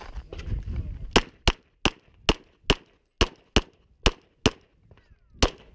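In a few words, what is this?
pistol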